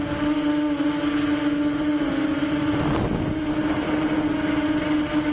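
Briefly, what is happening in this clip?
F330 quadcopter's brushless motors and propellers whining at a steady pitch, heard from the onboard camera.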